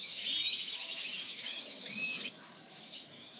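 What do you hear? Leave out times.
A flock of European goldfinches and other small cage finches chirping and singing together, a dense overlapping twitter of quick high calls and trills.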